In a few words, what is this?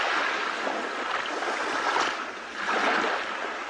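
waves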